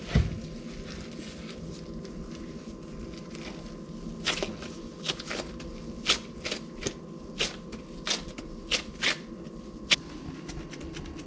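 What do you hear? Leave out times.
Gloved hands pressing and patting potato dough into a frying pan.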